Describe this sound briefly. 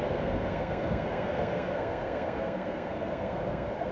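A long train rolling across a high steel truss railway bridge.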